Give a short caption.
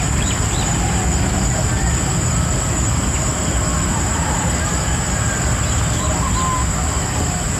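Evening countryside ambience: scattered distant bird calls, among them what PANN takes for roosters, over a steady low rumble and an even high insect hum.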